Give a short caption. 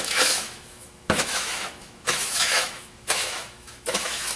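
Metal spoon scraping and stirring dry Epsom salt mixed with herbs in a plastic tub.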